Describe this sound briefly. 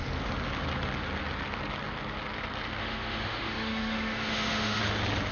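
Steady rain falling outdoors, with a low steady hum underneath.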